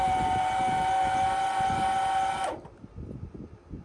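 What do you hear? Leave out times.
Electric motor and gearbox of an RV's Lippert Ground Control 3.0 leveling jack, powered straight from a tester to check the motor and gearbox.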